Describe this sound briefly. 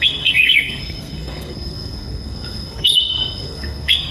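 Red-whiskered bulbuls singing.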